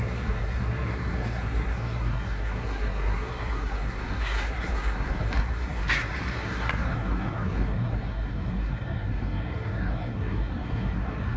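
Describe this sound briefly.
Steady low rumble and hum heard from inside an enclosed Ferris wheel gondola during the ride.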